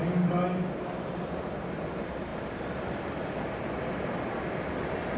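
Steady, even background noise of a busy hall, with a man's voice ending about a second in.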